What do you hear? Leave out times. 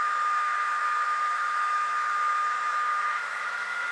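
AEG HT 5684 hair dryer blowing on cool shot: a steady rush of air with a high motor whine.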